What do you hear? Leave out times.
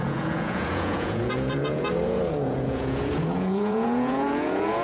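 Performance car engines accelerating hard one after another along a street, each climbing in pitch and dropping back again and again through gear changes.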